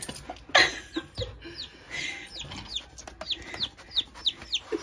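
Baby chicks peeping: short, high, falling peeps, about three a second, from about two seconds in. A couple of sharp knocks come about a second in.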